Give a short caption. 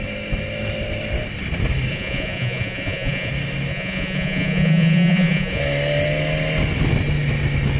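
BMW S1000XR's inline-four engine running on the road.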